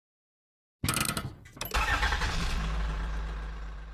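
An engine start: a short crank with a few clicks about a second in, then the engine catches and runs with a deep, steady note that slowly fades out.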